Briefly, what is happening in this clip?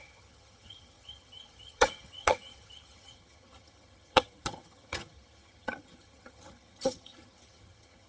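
Bamboo being chopped with a hand tool: irregular sharp strikes, single and in quick pairs with pauses between.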